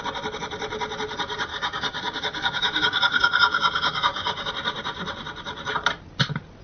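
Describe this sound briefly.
Hand saw cutting through a pallet-wood board in quick, even back-and-forth rasping strokes.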